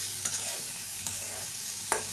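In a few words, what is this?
frying food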